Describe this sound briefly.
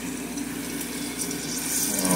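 Dried squid frying in oil in a small pot over a low flame: a faint, steady sizzle with light crackling.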